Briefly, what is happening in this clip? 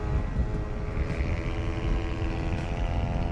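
Motorcycle engine running under throttle at riding speed, heavily buffeted by wind on the microphone.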